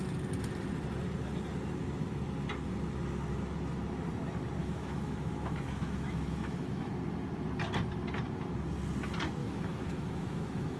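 JCB backhoe loader's diesel engine running steadily under working load as the backhoe arm digs and swings. A few sharp knocks sound past the middle.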